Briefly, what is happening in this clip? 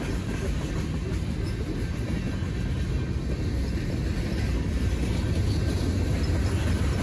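Freight cars of a long mixed freight train rolling past.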